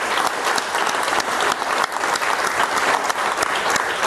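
Applause from a small group of people, many hands clapping steadily.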